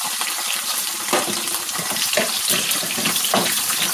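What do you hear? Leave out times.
Garlic frying in hot oil in a nonstick pan, with a steady sizzle.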